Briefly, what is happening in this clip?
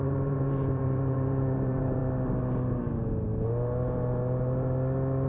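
Ski-Doo snowmobile engine running steadily under throttle while riding, its pitch dipping briefly several times as the throttle is eased and reopened.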